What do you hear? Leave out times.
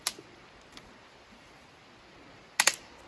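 Dry sticks being snapped by hand.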